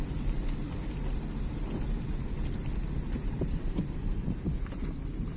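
Steady low rumble of a car driving slowly on a wet road, heard from inside the cabin, with a faint hiss over it and a few light ticks.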